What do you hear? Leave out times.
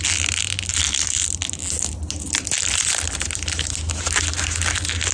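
Crinkling and crackling of a foil-lined candy wrapper as a wrapped caramel is twisted open and peeled by hand, a continuous run of small irregular crackles.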